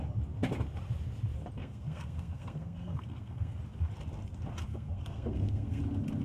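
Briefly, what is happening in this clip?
Electric multiple-unit train pulling out of a station, heard from inside the car: a running rumble with a few sharp clunks from the wheels and rails.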